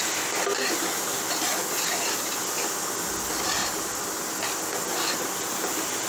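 A spoon stirring and scraping through a simmering onion-tomato masala in a kadhai, over a steady sizzle from the pan, with a few sharp clicks of the spoon against the pan's side.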